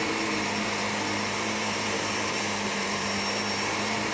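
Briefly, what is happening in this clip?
Shark NV600 Lift-Away upright vacuum cleaner running steadily as it is pushed back and forth over carpet, with a constant high motor whine over the suction noise.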